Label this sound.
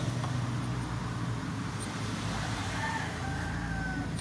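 rooster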